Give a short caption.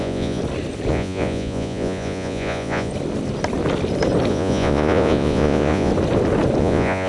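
Mountain bike ridden down a dirt singletrack, heard from the rider's own camera: tyres rolling and crunching over the dirt, with scattered rattles and knocks from bumps.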